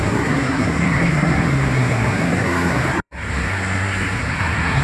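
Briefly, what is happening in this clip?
Road traffic noise on a wet road: engines running and tyres hissing as a coach bus pulls away.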